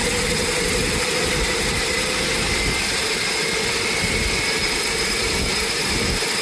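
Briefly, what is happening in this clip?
Pratt & Whitney PT6A turboprop of a Piper PA-46 JetPROP DLX running on the ground, a steady turbine sound over a low rumble.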